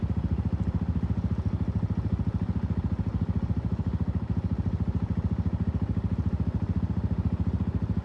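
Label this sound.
engine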